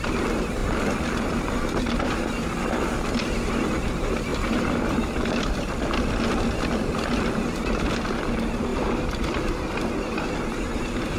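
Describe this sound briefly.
Mountain bike riding fast down a dirt trail: tyres rolling over dirt and rocks, with the bike rattling and knocking over bumps and a steady rush of wind noise.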